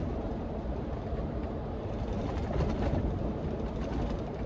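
Steady low rumble of a lorry's running engine heard inside the cab.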